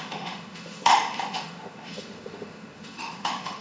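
Plastic clicks from handling the Ultenic P30 grooming vacuum's brush attachment on the end of its hose: one sharp click about a second in, then a softer click and light handling noise a couple of seconds later. The machine itself is switched off.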